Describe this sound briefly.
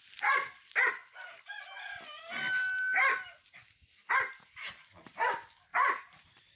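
A dog barking repeatedly.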